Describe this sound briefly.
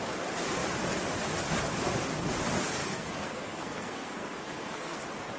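Sea swell washing and breaking against shore rocks, with wind on the microphone.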